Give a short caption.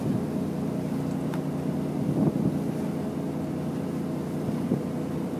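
Passenger ferry's engines running with a steady low hum of several tones.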